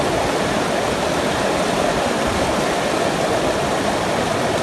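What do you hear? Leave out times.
A fast, shallow mountain creek rushing over rocks and rapids: a steady, even noise of running water.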